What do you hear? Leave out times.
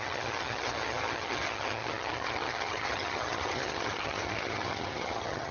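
Congregation applauding.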